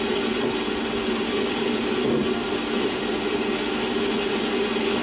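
Metal lathe running with the tool taking a turning cut on a bar-stock cylinder end cap: a steady motor and gear hum with a hiss of cutting over it, fading near the end.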